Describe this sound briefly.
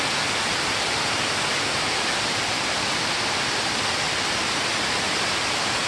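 Waterfall cascading down tiered rock ledges: a steady, unbroken rush of falling water.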